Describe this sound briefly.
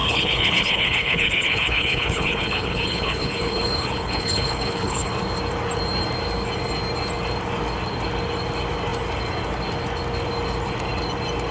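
HO-scale model train (a Union Pacific Challenger 3985 steam locomotive model pulling passenger cars) running along the track: a steady motor hum with the rattle of wheels on rail.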